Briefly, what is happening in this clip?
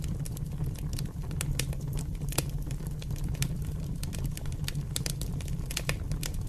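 Open fire burning, crackling and popping irregularly over a steady low rumble.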